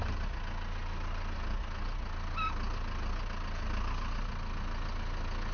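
Claas tractor's diesel engine running steadily with a deep, even hum. There is one short high squeak about two and a half seconds in.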